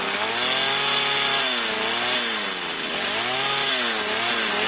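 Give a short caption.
Chainsaw carving wood.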